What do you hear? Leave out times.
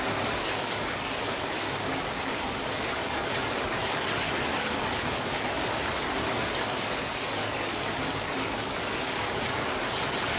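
Heavy rain falling steadily as a torrential downpour: a dense, even hiss that neither builds nor eases.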